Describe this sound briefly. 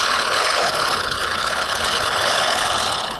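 Brother KA-8210 intarsia carriage pushed by hand across the metal needle bed of a Brother KH-910 knitting machine, knitting row after row.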